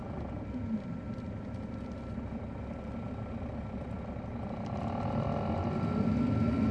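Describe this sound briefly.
Caterpillar C13 ACERT diesel engine of an MCI D4500CL coach, heard from on board.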